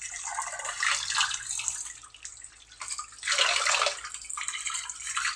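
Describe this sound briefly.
Water splashing and sloshing in a stainless steel pot as raw pork cubes are rinsed by hand, in irregular swishes and pours.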